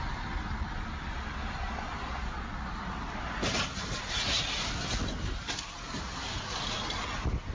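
Road noise heard from inside a moving car on a freeway: a steady low rumble of tyres and engine with hiss, broken by a few sudden louder noises about three and a half, five and a half and seven and a half seconds in.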